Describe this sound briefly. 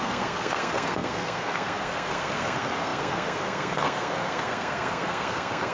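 Steady rushing of water cascading through the closed upper gate of a canal lock into the lock chamber.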